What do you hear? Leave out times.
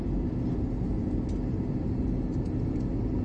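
Jet airliner cabin noise: the turbofan engines and rushing air give a steady, loud drone, heard from inside the cabin at a window seat.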